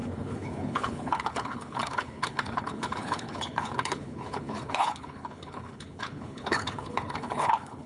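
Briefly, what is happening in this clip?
Metal spanner clinking and scraping against the bolts of a water heater's heating-element flange as the new element is fitted, giving many irregular sharp clicks with a slight metallic ring.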